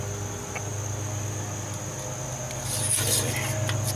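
A steady high-pitched tone over a low hum, and about three seconds in a short cluster of clicks and rustling as a hand takes hold of the hoses and plug wires in the engine bay.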